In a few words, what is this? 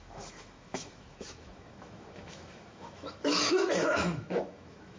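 cough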